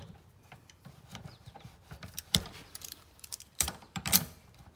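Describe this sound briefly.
Irregular metal clicks and clanks from locking pliers and a steel bar working a bent steel hinge shaft out of a mower deck chute bracket clamped in a bench vise. The shaft is bent, which is why it has to be forced out.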